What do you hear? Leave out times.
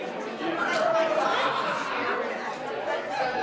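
Many people talking at once in a large room: a steady, indistinct hubbub of overlapping conversation.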